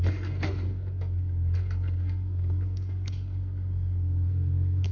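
Diesel engine of a mini excavator idling steadily, a constant low hum, with several sharp clicks from hand tools on the well pipe fittings.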